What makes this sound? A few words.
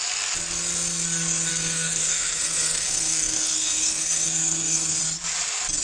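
angle grinder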